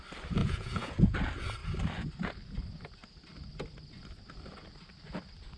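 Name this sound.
ATV engine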